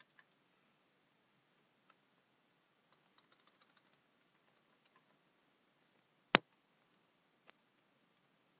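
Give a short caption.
Computer keyboard typing: scattered single keystrokes and short runs of key clicks.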